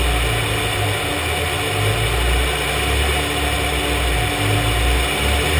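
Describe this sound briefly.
Classic Mini's engine running on a rolling-road dynamometer.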